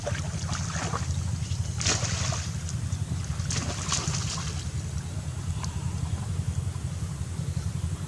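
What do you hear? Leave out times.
Shallow stream water sloshing and splashing as a monkey moves in it.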